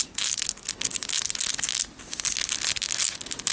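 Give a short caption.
Long acrylic nails picking and scratching through hair close to the microphone: a quick, fine crackle of scratches and rustles that thickens and thins in waves.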